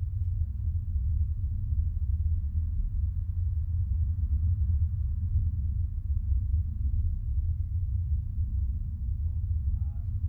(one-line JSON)
{"title": "A Simple Event, Malvern, UK - Event", "date": "2021-06-11 03:57:00", "description": "A simple event, almost nothing, in the middle of the night. A jet plane, a quiet voice and a car passes.\nMixPre 6 II with 2 x Sennheiser MKH 8020s.\n(I learned from this to not use a limiter with Reaper. It makes a noise)", "latitude": "52.08", "longitude": "-2.33", "altitude": "120", "timezone": "Europe/London"}